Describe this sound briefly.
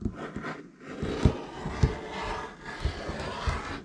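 Rustling and scraping of fabric and quilt batting being handled, with scattered clicks and knocks.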